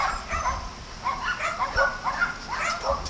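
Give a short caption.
Dogs barking over and over in quick runs of short, sharp barks.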